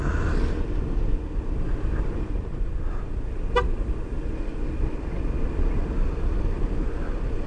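Riding noise from a Yamaha XMAX 250 motor scooter going down a steep road: a steady, heavy wind rumble on the microphone over the ride. About three and a half seconds in there is a single short horn beep.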